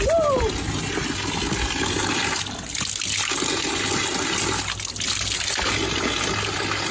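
Spring water running steadily from a stone spout and splashing into a pit below, with a short vocal sound less than a second in.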